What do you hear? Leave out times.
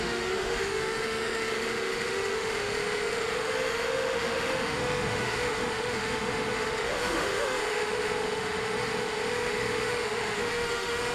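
ZMR250 quadcopter's brushless motors and 5x4 props whining, recorded by the onboard camera, with a haze of noise behind. The pitch rises and falls with the throttle, with several sharp dips and surges.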